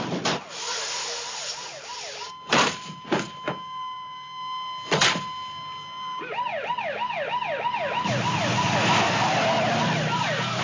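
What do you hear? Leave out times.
Police siren wailing in fast rising-and-falling sweeps and growing louder, broken by several sharp bangs and a stretch where it holds one steady tone.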